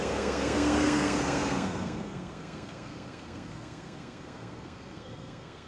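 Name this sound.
bus engine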